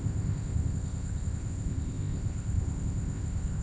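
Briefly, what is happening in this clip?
Crickets trilling steadily: one continuous high trill with softer intermittent chirps, over a constant low rumble.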